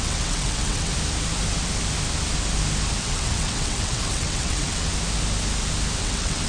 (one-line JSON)
{"title": "Luttons, UK - tawny owls and thunderstorm ...", "date": "2020-05-10 01:40:00", "description": "tawny owls calls and approaching thunderstorm ... xlr SASS on tripod to Zoom H5 ... bird calls ... pheasant ... little owl ... red-legged partridge ... there is clipping ... unattended recording ... first real thunderclap at 17:20 ... still don't know why low level rumbles set the pheasants calling ... not one or two ... most of them ... 0", "latitude": "54.12", "longitude": "-0.54", "altitude": "76", "timezone": "Europe/London"}